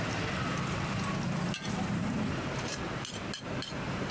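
Metal spatula tapping and scraping on a flat steel roti griddle as the roti is folded. There are a handful of sharp taps, one about one and a half seconds in and a quick cluster about a second later, over a steady low hum.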